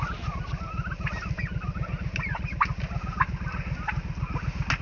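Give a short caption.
Turkeys calling and peeping in short scattered notes over the steady low pulsing of an idling utility-vehicle engine, with a few sharp knocks and clicks.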